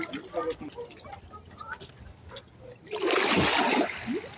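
Tarpon splashing at the water's surface, with a loud splash about three seconds in after quieter small water sounds.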